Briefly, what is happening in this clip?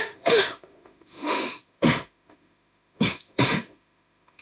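A person coughing.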